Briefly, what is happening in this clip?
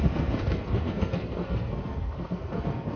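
JR West 227 series electric multiple unit passing by, its wheels clattering over the rail joints.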